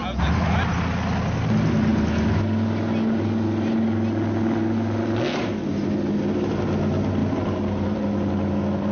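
Pro-street Chevy II Nova's engine running steadily at low speed as the car rolls slowly past, with a brief rise in pitch just before the middle.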